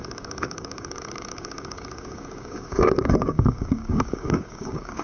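Dive boat's engine idling steadily, then from about three seconds in a loud run of knocks, clatter and splashing as a scuba diver in full gear strides off the side of the boat into the sea.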